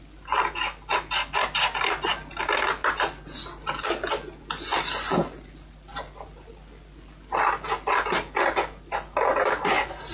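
Small scissors snipping through white cardstock in two runs of quick, short cuts, with a pause of about two seconds between them, as the corners of the card blank are cut away.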